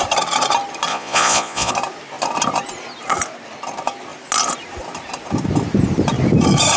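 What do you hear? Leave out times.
Dry twigs being snapped to size and set into a small stainless steel wood-burner stove: a scattered series of sharp light clicks and knocks.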